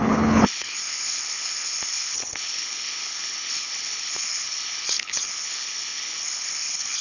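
Diode laser engraver running while it fuses a layer of sugar powder: a steady high whine over a hiss, with scattered ticks. It starts about half a second in and cuts off abruptly near the end.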